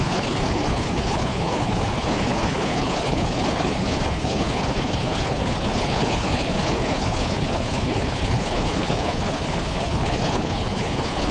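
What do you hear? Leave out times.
Steady rushing noise of the Horseshoe Falls at Niagara, water pouring over the brink and churning below.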